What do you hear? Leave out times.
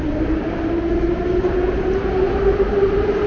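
Metro train pulling away and gathering speed.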